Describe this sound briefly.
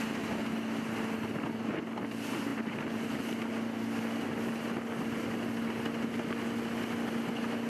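Outboard motor of an inflatable boat running steadily at cruising speed across choppy water, with wind rushing over the microphone.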